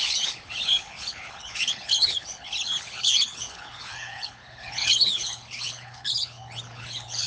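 A flock of rainbow lorikeets calling, with many short, high screeching and chattering calls overlapping irregularly.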